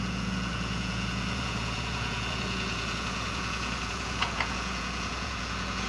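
Diesel engine of a Doosan Daewoo 140W wheeled excavator running steadily under load as the boom raises and swings a bucket of soil.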